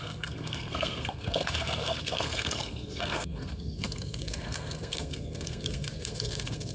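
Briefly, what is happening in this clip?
Water splashing and trickling as a wet Lagotto Romagnolo dog climbs out of a lake onto a wooden dock, with water running off its curly coat. Many light clicks and taps are scattered throughout.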